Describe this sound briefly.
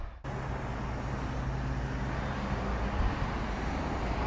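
Road traffic noise with wind gusting on the microphone.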